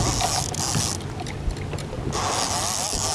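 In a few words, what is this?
water lapping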